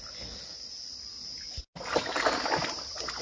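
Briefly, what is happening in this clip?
Water sloshing and splashing with small knocks as stones are turned over and hands move through shallow stream water, over a steady high insect drone.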